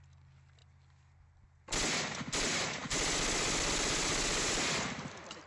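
Short-barrelled AR-15 bump-fired from the hip: about one and a half seconds in, a loud, rapid string of shots starts, breaks off briefly twice, then runs on as one long burst for about two seconds before stopping. The full-auto-like rate comes from bump firing, with the rifle's recoil working the trigger against the shooter's finger.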